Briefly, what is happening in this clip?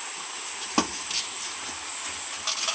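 Steady high-pitched drone of insects.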